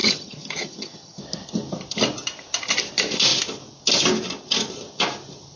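Irregular light clicks, taps and scrapes of a tape measure and a loose steel shock tower assembly being handled, as the part is nudged into position against a measurement.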